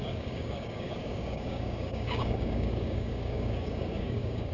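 Cessna 152's four-cylinder Lycoming engine and propeller running steadily, heard from inside the cabin as the plane rolls along the runway. It grows a little louder about two seconds in, and there are two short clicks, one midway and one near the end.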